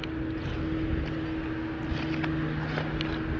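A steady machine hum at one constant pitch, over a low rumbling noise.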